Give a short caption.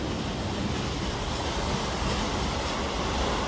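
Container freight train wagons rolling past close by, with wheels clicking over the rail joints.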